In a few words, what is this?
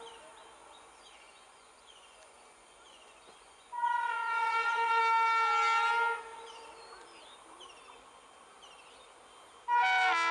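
train horn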